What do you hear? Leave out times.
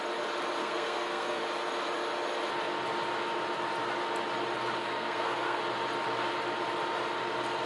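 Lucas 441B-48 horizontal boring mill's 8-inch face mill cutting across a steel angle plate.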